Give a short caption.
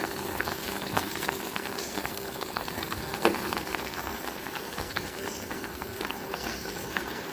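A pot of paksiw na bangus (milkfish stewed in vinegar) simmering on the stove, bubbling and popping steadily.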